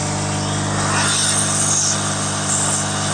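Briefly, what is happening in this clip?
Hot-air SMD rework station running: its blower motor hums steadily with a rush of hot air, used to reflow a replacement 2R2 SMD coil onto a TV mainboard.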